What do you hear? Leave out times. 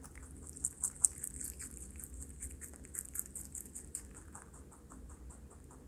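Baby rabbit chewing chopped lettuce and carrot close to the microphone: faint, rapid, fine crunching nibbles.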